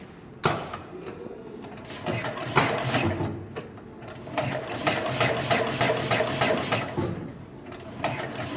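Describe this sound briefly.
Heavy-duty 204-370 type two-needle leather sewing machine stitching through thick leather.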